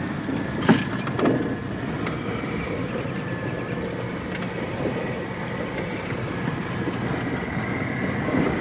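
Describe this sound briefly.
Car driving on a dirt road, heard from inside the cabin: a steady rumble of engine and tyres, with a few short knocks and rattles.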